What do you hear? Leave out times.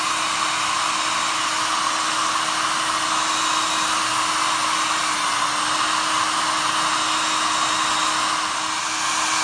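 Windmere Mini Turbo 1200 hair dryer running steadily: a loud, even rush of blown air over a constant motor hum.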